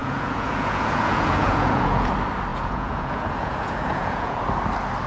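A car driving past on the street, its tyre and engine noise swelling to a peak about one and a half seconds in, then easing off.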